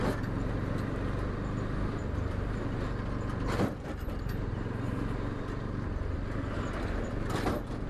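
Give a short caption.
Bajaj Pulsar RS 200's single-cylinder engine running as the bike is ridden, its pitch rising and falling with throttle and gear changes.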